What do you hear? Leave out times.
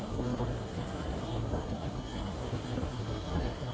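Toyota Land Cruiser FZJ80's 4.5-litre inline-six idling steadily, heard from inside the cab, with wind noise on the microphone.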